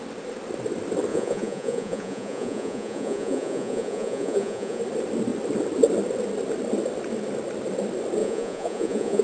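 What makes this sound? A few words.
underwater bubbles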